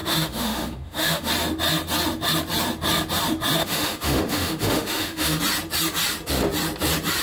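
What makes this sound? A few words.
hand saw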